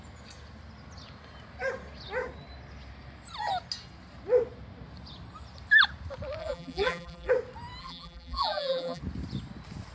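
Dalmatian puppies, about a month old, yelping and whining: about ten short high cries from about one and a half seconds in, the sharpest near the middle, and a longer wavering whine near the end.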